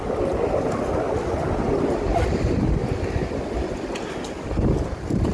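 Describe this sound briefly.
Wind buffeting the camera microphone: an uneven low rumble.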